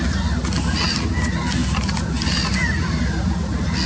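Black-headed gulls calling: many short calls, one after another, over a steady low rumble.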